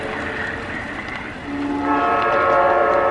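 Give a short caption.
Locomotive air horn on an approaching train, sounding two blasts of several notes at once.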